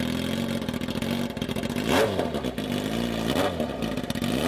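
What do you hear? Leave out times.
A 2003 Yamaha R6's inline-four engine, first running steadily with throttle blips.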